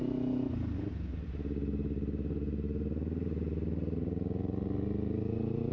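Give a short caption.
Kawasaki Ninja 250 FI parallel-twin engine through an Austin Racing aftermarket exhaust, pulling hard while riding.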